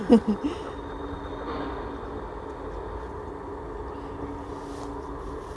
Amazing Front Garden Model Railway
This front garden model train setup is stunning complete with station, different types of DB locomotives plus all the accompanying sounds. It attracts a small, but admiring, crowd of adults, children and cameras. alike.